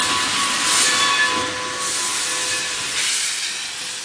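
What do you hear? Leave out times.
Steam locomotive hissing loudly as it vents steam.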